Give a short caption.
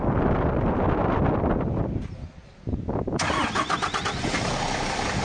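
IVECO Stralis truck's diesel engine being cranked, with two short breaks.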